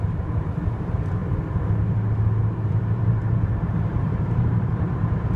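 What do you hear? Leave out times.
Steady low rumble of engine and road noise inside a moving car's cabin.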